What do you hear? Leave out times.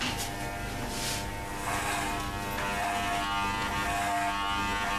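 Corded electric hair clippers buzzing steadily as they cut a man's hair, the buzz swelling briefly a few times as the blades are worked over the head.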